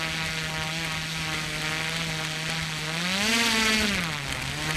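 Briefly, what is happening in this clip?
Electric motor and propeller of a Flyzone Seawind RC seaplane humming at low throttle.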